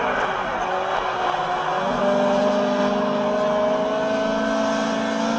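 Rally car engine running hard on a snowy stage, its note climbing steadily as it accelerates, over a rush of tyre and road noise.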